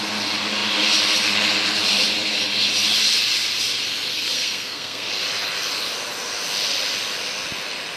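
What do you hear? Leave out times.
Cessna 208B Caravan's single Pratt & Whitney PT6A turboprop taxiing past: a steady propeller hum over a turbine hiss.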